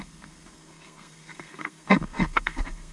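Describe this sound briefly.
Close-up handling noise from a camera being adjusted on its mount by hand.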